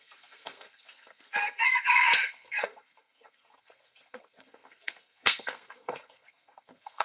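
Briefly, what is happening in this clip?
Dry firewood sticks and branches knocking and clattering as they are handled and gathered into a bundle: a string of irregular sharp knocks.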